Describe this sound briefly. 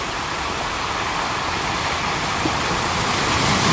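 Sea waves washing onto a beach and breaking against rocks: steady surf.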